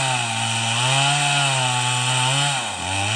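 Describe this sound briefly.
Chainsaw cutting through timber, its engine speed rising and falling over and over as the chain is worked into the wood.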